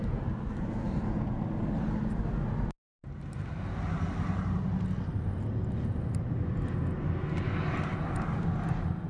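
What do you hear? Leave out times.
Road and engine noise inside a moving car's cabin.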